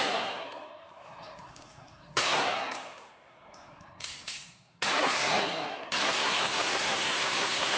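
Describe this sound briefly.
Beretta 92 9mm pistol fired in rapid strings from a 75-round magazine, several long runs of fast shots with short pauses between, echoing loudly off the indoor range walls.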